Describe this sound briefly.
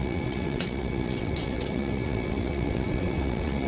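Steady fan-like hum of room ventilation or refrigeration with a few faint steady tones.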